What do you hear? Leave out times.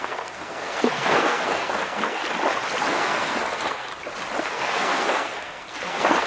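Ocean surf.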